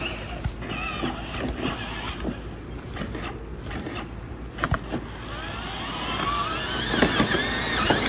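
Battery-powered ride-on toy car's electric motor whirring as it drives, with a few light clicks.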